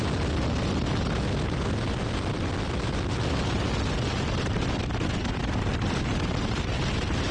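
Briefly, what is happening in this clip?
Zenos E10R's turbocharged four-cylinder engine running hard at track speed, heavily masked by wind buffeting across the open cockpit's camera microphone. The loud, dense noise holds steady throughout.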